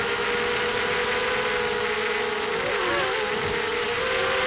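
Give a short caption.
ZMR250 quadcopter's brushless motors and 5x4 propellers whining steadily in flight, heard through the onboard camera along with wind rush. The pitch wavers briefly a few times in the later part.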